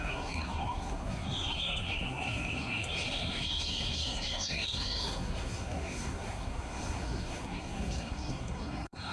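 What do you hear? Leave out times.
Small birds chirping in the background.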